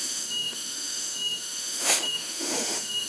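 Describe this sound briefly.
Chorus of forest insects.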